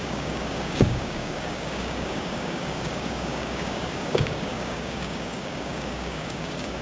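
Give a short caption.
Steady rush of a river's white-water rapids.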